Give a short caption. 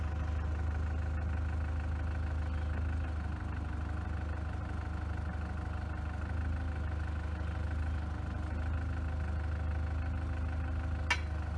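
Daewoo forklift engine idling steadily.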